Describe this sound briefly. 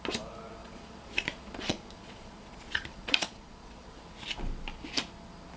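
A tarot deck being shuffled by hand: a long run of papery clicks and riffles.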